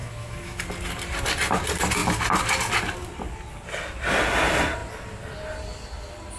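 Kitchen knife slicing through crisp-fried chicken on a wooden cutting board: a quick run of cutting strokes from about one to three seconds in, then a brief scrape a little after four seconds.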